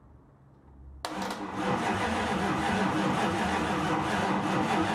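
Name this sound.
engine starter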